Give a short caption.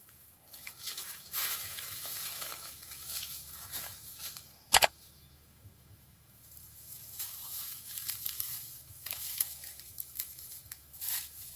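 Footsteps crunching and rustling through dry leaves and grass in irregular crackles.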